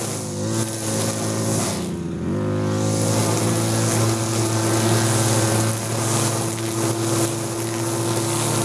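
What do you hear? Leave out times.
Two-stroke brush cutter running at working throttle, its nylon trimmer line hissing through grass over a steady engine tone.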